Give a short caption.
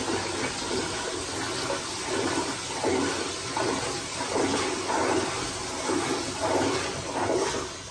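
An American Standard Afwall wall-hung toilet flushing.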